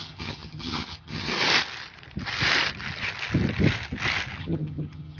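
Thin plastic sheet rustling and crinkling as it is handled and pulled back, in several bursts, with a few dull knocks around the middle.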